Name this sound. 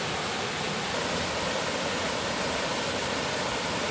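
waterfall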